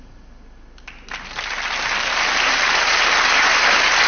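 Studio audience breaking into applause about a second in: a few first claps, then building quickly into full, steady clapping.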